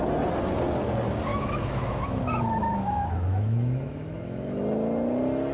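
Car engine revving hard as the car accelerates away. The revs climb at the start, drop back about two seconds in, then climb steadily again before cutting off near the end.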